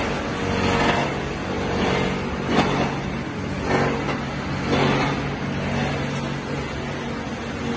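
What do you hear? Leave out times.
Plastic washing line running.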